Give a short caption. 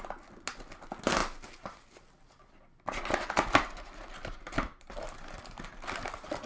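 Panini Select football card packs being torn open, their wrappers crinkling and tearing in irregular spells with short pauses.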